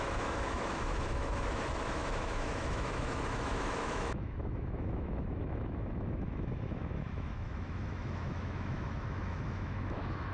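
Steady rush of wind on the microphone with car road noise underneath, from a camera held out of a moving car's window. About four seconds in the sound turns duller as its high end drops away.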